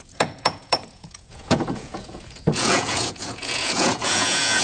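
Hammer driving a chisel to knock old exterior render off a door reveal: a series of sharp knocks, about two a second, over the first two and a half seconds. Then a steady, dense noise takes over.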